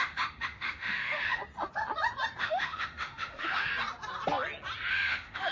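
Chicken-like clucking mixed with laughter, cutting off abruptly near the end.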